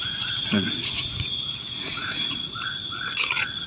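A puppy chewing and crunching a crisp fried snack, with a sharp crunch about a second in and a louder one near the end. A steady high insect drone and short repeated chirps sound underneath.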